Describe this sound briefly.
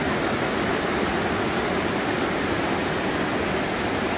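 Mountain stream rushing over rocks and small cascades: a steady, even rush of water.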